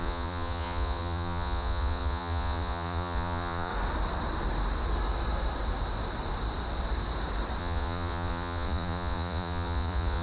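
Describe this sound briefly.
Steady outdoor background noise: a low rumble under an even hiss, with a constant high-pitched hum.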